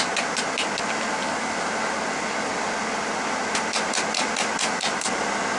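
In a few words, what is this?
hand patting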